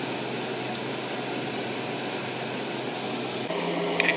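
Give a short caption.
Steady mechanical hum with a noisy hiss, as from a running fan or appliance.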